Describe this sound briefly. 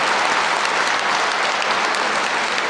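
Audience applauding, a steady patter of many hands clapping that tapers slightly.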